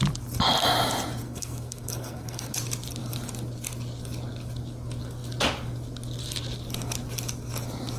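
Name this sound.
phone mount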